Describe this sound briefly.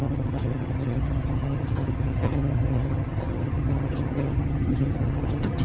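Construction-site ambience: a steady low rumble with faint, scattered clicks and knocks.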